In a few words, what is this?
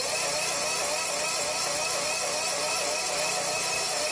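generator engine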